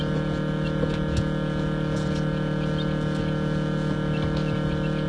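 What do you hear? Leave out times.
Egg incubator humming steadily.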